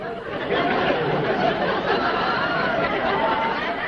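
Live studio audience laughing and chattering all at once, swelling about half a second in and then holding steady.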